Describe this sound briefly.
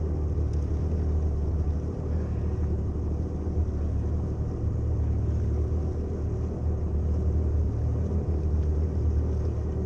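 Jet ski engine idling with a steady low rumble, mixed with water and wind noise on the ski-mounted microphone.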